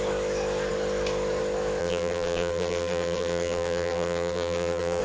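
A steady hum made of several close, unchanging tones, with a few faint light clicks as food is handled at the table.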